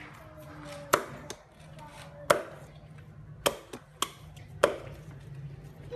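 A large kitchen knife chopping lemongrass stalks against a round wooden chopping block: five sharp chops, irregularly spaced about a second apart.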